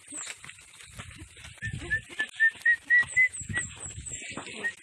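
A person whistling a run of short, clear notes, about four a second, that rise a little in pitch and fall back. A few dull knocks sound underneath.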